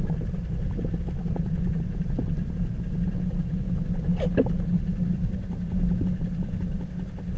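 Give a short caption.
Underwater ambience heard through a diving camera's housing.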